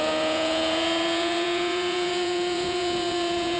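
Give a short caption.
Racing superbike's engine heard from its own onboard camera, running at high revs under load.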